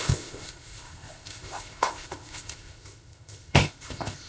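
Handling of an emptied cardboard box: a few light knocks and rustles, with one sharper knock a little under four seconds in.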